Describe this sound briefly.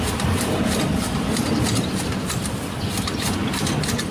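Hand shears snipping through the small leaves and twigs of a Fukien tea hedge.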